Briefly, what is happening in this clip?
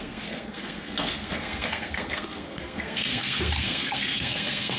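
Dogo Argentino eating raw meat-and-vegetable food from a ceramic bowl: scattered wet chewing and small clicks of teeth and bowl.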